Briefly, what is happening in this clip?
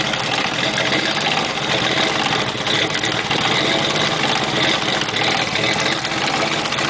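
Jeep Wrangler running with its rear drivetrain turning a rear wheel: a steady engine and driveline running sound, with no sudden changes.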